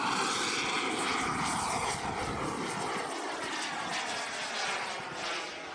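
Turbine engine of a large radio-controlled F-16 model jet, a loud jet roar and whine as it makes a fast low pass and climbs away. Its pitch slides steadily down as it goes.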